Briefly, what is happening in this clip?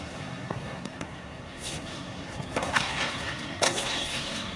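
Tennis rally on a hard indoor court.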